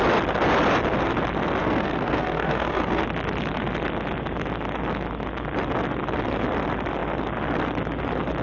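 Wind buffeting the microphone over the steady running of a motor launch's outboard engine, as the launch follows a rowing boat.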